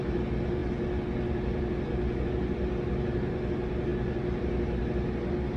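Steady background hum with a constant tone and a low hiss underneath: room tone from something running, like a fan or appliance. It stays even throughout.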